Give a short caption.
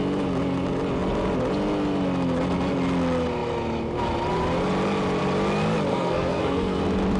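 Jaguar engine of a JP-LM sports prototype heard from the cockpit, pulling hard. The revs fall in steps through downshifts under braking into a slow corner, with brief lifts off the throttle.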